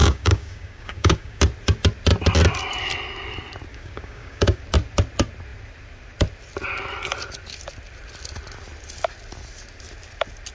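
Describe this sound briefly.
Hands handling the opened iMac's frame while stripping its display adhesive.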